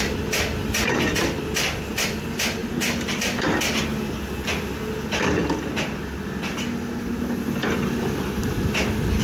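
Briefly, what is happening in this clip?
Construction work.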